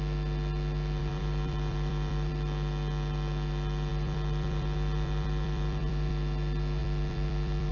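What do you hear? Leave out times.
Steady electrical mains hum: a constant low buzz with a stack of higher overtones, with no engine or track sound heard over it.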